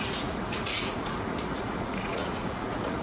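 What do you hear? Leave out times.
Light clatter of tableware and food containers being handled while eating.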